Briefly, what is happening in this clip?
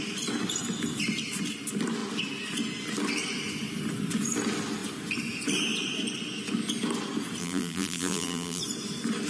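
Tennis rally on an indoor hard court: sharp racket-on-ball strikes and short high squeaks of shoes on the court over a steady murmur from the arena crowd.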